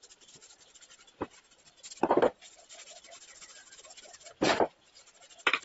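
A rag wiping finish onto wooden boards: soft, repeated rubbing strokes, with a few louder scrapes and a knock as the wooden piece is moved about on the workbench.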